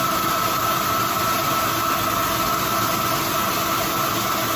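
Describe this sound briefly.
Old manual lathe running with a steady hum and whine while turning a super stake driver.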